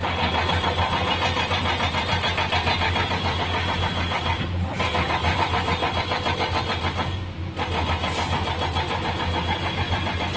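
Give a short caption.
Heavy earthmoving machinery, an excavator and dump truck working, giving a continuous diesel engine drone with a steady low hum.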